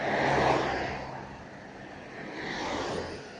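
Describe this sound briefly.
Road traffic: four cars passing one after another, each a swell of tyre and engine noise that rises and fades.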